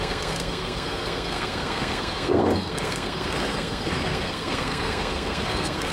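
Boat underway on a river: water washing and rippling past the hull over a steady low hum. One short, loud burst cuts in almost two and a half seconds in.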